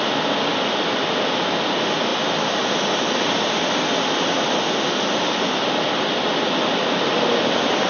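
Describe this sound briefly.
Steady running noise of a Bargstedt TLF 411 panel storage gantry traveling on its overhead rails.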